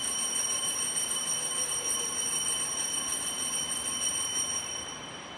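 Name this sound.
altar bell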